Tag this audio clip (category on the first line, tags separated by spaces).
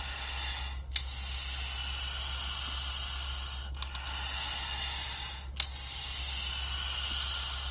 Sound effects > Human sounds and actions
breath inhale exhale Blue-Snowball breathing-machine human voldyne Blue-brand